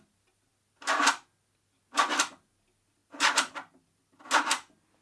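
3D-printed plastic blastgate being switched from port to port. Its rotary selector clacks into its detent five times, about a second apart, locking onto each inlet in turn.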